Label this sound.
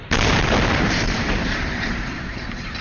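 meteor shock wave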